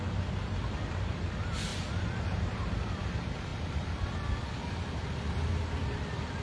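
Tow trucks in a slow procession driving past, a steady low engine rumble, with a brief air-brake hiss about one and a half seconds in.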